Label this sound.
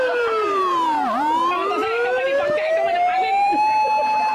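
siren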